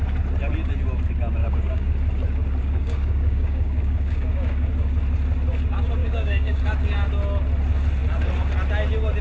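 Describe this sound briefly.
People talking faintly over a low hum.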